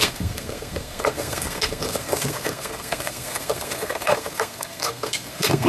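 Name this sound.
screwdriver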